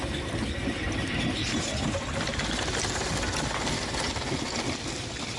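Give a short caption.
Rock crusher running under load: a heavy, steady rumble with irregular clatter and cracking of stone being broken.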